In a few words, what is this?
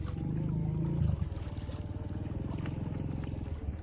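boat engine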